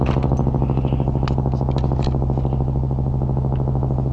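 An engine running steadily at idle: a low, even hum with a fast regular pulse. A few light clicks sound over it.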